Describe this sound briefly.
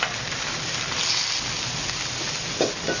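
Food sizzling steadily as it fries in a hot pan, with scattered short knocks of utensils against the pan.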